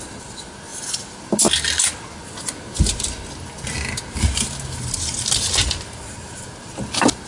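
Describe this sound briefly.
Cast polyurethane resin parts being pulled out of flexible silicone rubber moulds. Irregular clicks, knocks and scrapes of the moulds and parts being handled, with a few longer rasping, tearing sounds as the rubber is peeled away.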